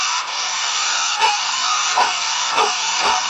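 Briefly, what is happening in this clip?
Hornby A3 Flying Scotsman model with an SWD U-Drive steam sound file playing through its tender speaker: a steady steam hiss while it stands.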